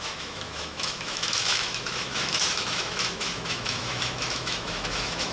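Scissors cutting through a sheet of baking parchment, the stiff paper crackling and crinkling in a run of sharp, irregular crackles as it is cut and handled.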